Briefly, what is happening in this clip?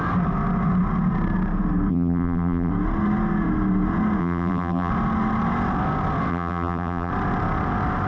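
305 sprint car's small-block V8 running hard at racing speed, heard from the cockpit.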